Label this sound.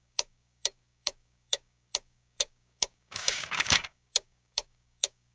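clock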